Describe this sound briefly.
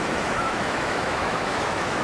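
Black Sea surf, a steady rush of small waves breaking and washing up onto a sandy shore, with faint voices of people in the distance.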